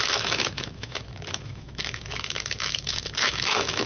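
Foil trading-card pack wrappers crinkling and tearing as Topps Chrome packs are opened and the cards handled, in irregular crackly bursts, loudest at the start and again near the end.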